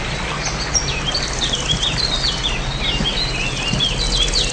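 A small bird chirping in quick runs of short, high, jumping notes over a steady low rumble of street traffic.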